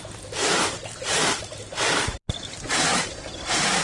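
Broom sweeping the ground in a steady rhythm of swishing strokes, about three every two seconds, with a brief break about two seconds in.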